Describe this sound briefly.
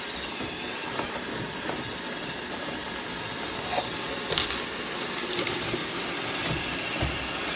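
iRobot Roomba 677 robot vacuum running on a hard floor, a steady whirring hiss of its brushes and suction motor, with a few sharp knocks.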